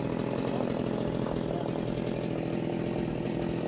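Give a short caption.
A small engine runs steadily with an even low drone, and a couple of faint knocks sound over it.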